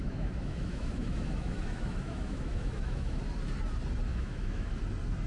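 City street traffic: cars and a bus running past on a wet road, heard as a steady low rumble with no single sharp event.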